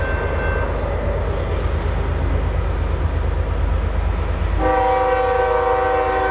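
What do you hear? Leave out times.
Canadian Pacific diesel freight locomotive approaching with a steady low engine and rail rumble.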